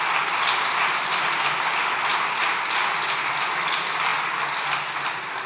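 Sustained applause from a large group of people clapping, dying away near the end.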